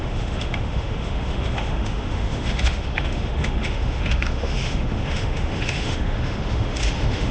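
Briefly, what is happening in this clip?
Street ambience on a walk: a steady low rumble, with many light, jingling clicks scattered throughout.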